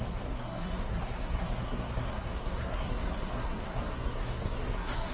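Car engine idling with a steady low rumble, heard from inside the cabin.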